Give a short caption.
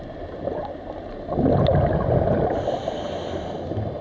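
Water gurgling and bubbling that swells and fades.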